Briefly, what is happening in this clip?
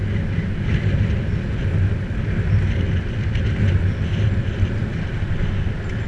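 Steady rumble of bicycle tyres rolling on tarmac, with wind buffeting the camera's microphone while riding.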